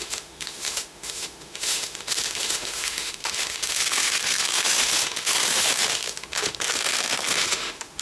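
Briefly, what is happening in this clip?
Gift wrapping paper being crinkled and torn open by hand.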